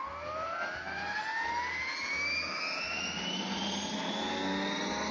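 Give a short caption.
Size-600 electric RC helicopter spooling up.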